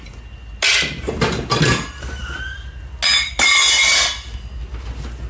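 Small metal spare parts in plastic bags dropped and set down on a tile floor: several sharp clinks and clatters with crinkling plastic in the first part, then only a low background hum.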